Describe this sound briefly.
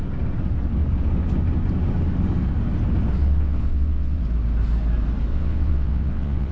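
Scania truck's diesel engine running, heard from inside the cab while driving on the highway: a steady low drone with road noise, its lowest pitch shifting a few times as the engine load changes.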